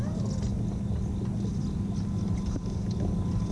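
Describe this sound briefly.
Steady low rumble, with a thin steady whine above it and two short clicks.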